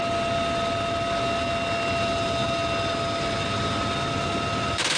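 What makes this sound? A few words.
minigun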